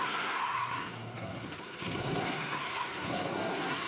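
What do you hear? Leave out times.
2012 Ford Mustang GT's 5.0-litre V8 revving up and down over and over while the rear tyres squeal as the car slides in circles on wet pavement.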